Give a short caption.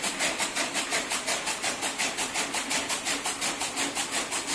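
Motor-driven chaff cutter running and chopping green fodder, with a fast, even pulsing beat that holds steady throughout.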